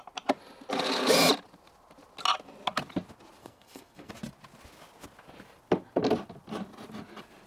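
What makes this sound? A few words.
cordless drill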